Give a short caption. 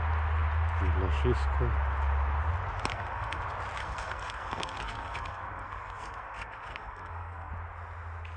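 Digging in leaf-littered forest soil with a spade.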